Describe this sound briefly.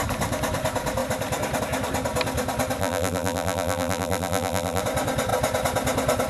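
5/8-scale Wood Brothers steam traction engine running as it drives.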